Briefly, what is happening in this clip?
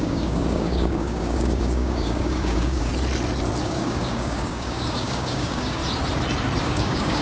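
Garden hose spray nozzle spraying water steadily onto a mesh sack of oysters in the shell and wet pavement, a continuous hiss.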